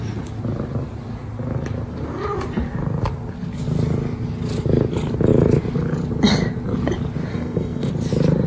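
F2 Savannah cat purring steadily as she is stroked and rubs against a hand. A single sharp click comes about two-thirds of the way through.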